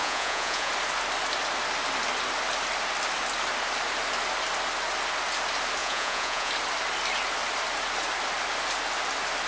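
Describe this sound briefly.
Steady rain falling on leaves and ground, an even hiss.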